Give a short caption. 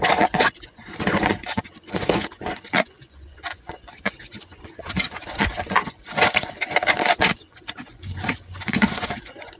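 Kitchen knife cutting a whole fish into pieces on a ceramic plate: irregular scraping and knocking of the blade through the fish and against the plate, with a few sharp clicks.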